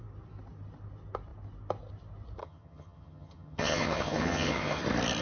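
A few faint taps, then about four seconds in an electric hand mixer starts up and runs steadily, its beaters whipping cake batter in a steel bowl.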